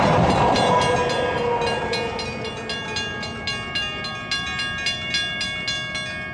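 A MetroLink light-rail train runs past and fades away over the first two seconds. The crossing's two WCH mechanical bells ring in quick repeated strokes through it. The bells stop about six and a half seconds in, once the train has cleared the crossing.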